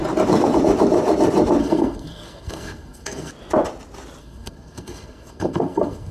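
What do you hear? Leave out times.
Hands pressing and tossing crushed cornflake crumbs over a pork chop in a glass baking dish.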